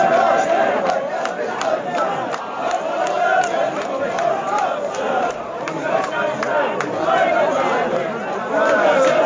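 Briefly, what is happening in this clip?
A large outdoor crowd chanting and shouting together, many voices overlapping without pause.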